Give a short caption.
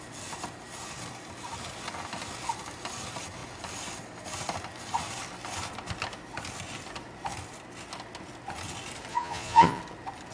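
Hand-cranked plastic spiralizer cutting a zucchini into noodles.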